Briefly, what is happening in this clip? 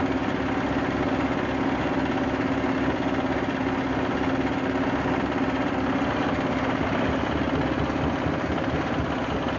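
Rice-husk bran grinding mill, belt-driven by a small single-cylinder diesel engine, running steadily as it grinds husks into fine bran. A constant engine hum with a held mid-low tone.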